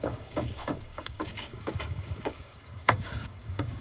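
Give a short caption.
Knife strokes on a wooden cutting board, scattered clicks with a few loud single cuts.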